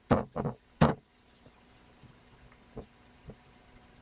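Computer keyboard keystrokes: about five quick, loud key clicks as the last letters of a search and Enter are typed, followed by two faint clicks near the end.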